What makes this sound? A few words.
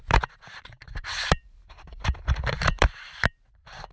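camera handling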